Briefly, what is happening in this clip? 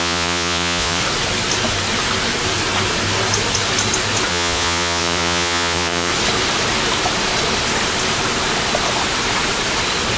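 Small forest brook running over stones: a steady rush and trickle of water, with occasional faint short ticks above it.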